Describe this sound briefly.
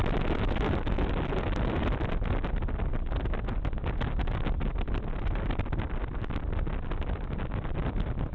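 Motorboat running at speed on open water, its engine noise mixed with rushing water and heavy wind buffeting the microphone.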